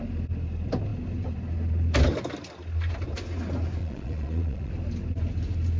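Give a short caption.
Boat engine running steadily.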